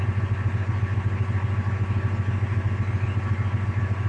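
Steady low hum with a fast, even flutter.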